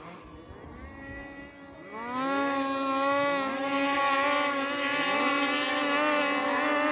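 Snowmobile engines racing, their whines rising in pitch as they speed up. About two and a half seconds in, the sound grows louder and settles into a steady high whine at full throttle.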